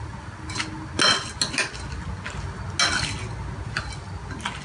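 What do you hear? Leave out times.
Metal spoon stirring and tossing chaat in a serving bowl, clinking and scraping against the bowl about a dozen times at uneven intervals.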